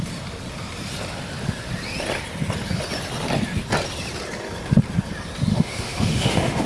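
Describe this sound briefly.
Radio-controlled monster trucks racing over a dirt track, a low uneven rumble broken by a few sharp knocks.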